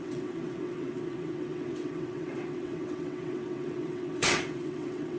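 A steady low hum runs throughout, under quiet handling of canvas being hand-sewn, with a few faint ticks. One sharp knock about four seconds in is the loudest sound.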